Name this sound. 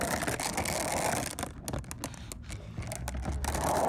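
noise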